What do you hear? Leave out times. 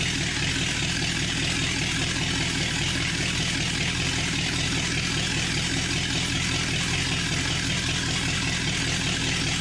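1960 Chevrolet 283 small-block V8 with a two-barrel carburetor idling steadily and loudly, exhausting through bare factory cast-iron exhaust manifolds fitted without gaskets.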